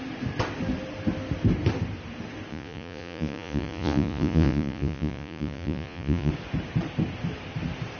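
Sparring boxers' feet thudding and shuffling on the ring canvas: dense, irregular low thuds, with a few sharper smacks about 0.5, 1.5 and 4.1 seconds in.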